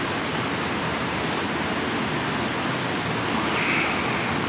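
Steady background noise, an even hiss and rumble with no distinct events: room tone with the steady noise of a fan or air conditioning.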